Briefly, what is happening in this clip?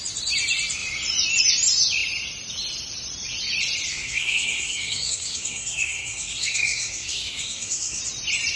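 Many songbirds singing at once: a dense, unbroken mix of high chirps and fast trills.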